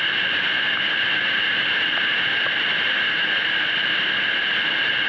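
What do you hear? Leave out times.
Waterfall pouring into a rocky plunge pool, a loud steady rush of water.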